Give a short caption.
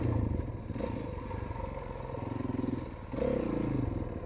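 Dirt bike engine running under way, its note rising and falling with the throttle, with occasional knocks and clatter.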